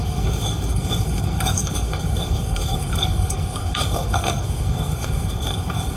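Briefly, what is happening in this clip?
Steel spatula scraping against the inside walls of a glass beaker to loosen iodine crystals, with a few sharp metal-on-glass clinks.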